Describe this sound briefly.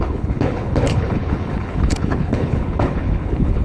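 Aerial fireworks bursting: sharp bangs and cracks at irregular intervals.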